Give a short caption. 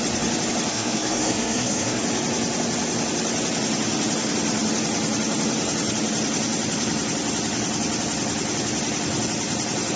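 Voltex eight-head, 12-needle high-speed cap embroidery machine running, all heads stitching caps at once with a steady mechanical sound.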